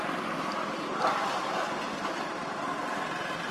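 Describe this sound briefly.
Outdoor background of indistinct voices over a steady hiss.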